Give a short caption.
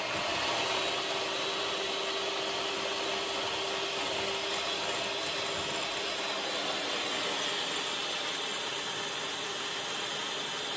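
Electric hand mixer running steadily, its beaters whipping egg whites to a foam in a glass measuring cup.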